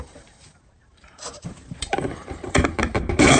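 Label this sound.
file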